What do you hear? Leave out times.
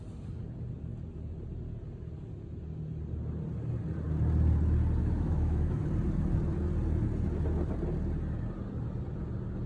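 Tunnel car wash heard from inside the car's cabin: a steady low hum under the rush of water and foam washing over the windshield and body.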